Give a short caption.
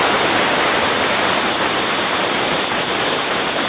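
Steady, even rushing noise with no distinct engine note, the sound of a racing car at speed picked up by an onboard camera's microphone.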